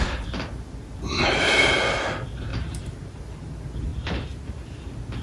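A person breathing hard from exercise: long, forceful breaths, one at the start and another about a second in. A faint tap comes in the quieter stretch, and another breath begins near the end.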